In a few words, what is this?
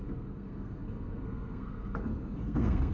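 tram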